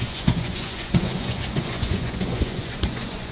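Hooves of a Friesian horse walking on the sand footing of an indoor arena: soft, uneven thuds about two a second.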